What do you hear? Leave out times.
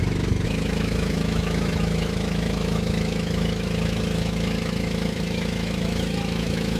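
Engine of a motorized outrigger bangka running steadily under way.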